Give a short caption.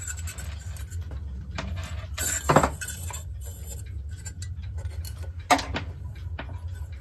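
Clicks and clinks of a clock back plate being handled and fitted onto the clock case.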